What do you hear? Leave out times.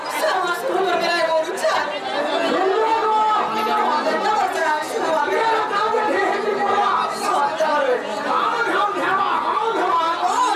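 Several people talking at once, voices overlapping with no drumming.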